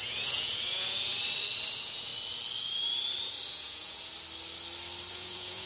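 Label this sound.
RC helicopter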